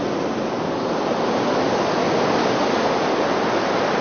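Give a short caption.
Surf breaking on a beach.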